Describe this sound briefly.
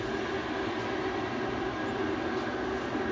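Volcanic steam fumaroles venting loudly: a steady, unbroken rush of steam that holds at one level throughout.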